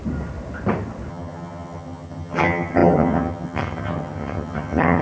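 A handful of separate knocks and bumps, the loudest a pair about two and a half to three seconds in and another near the end, over a low background hum.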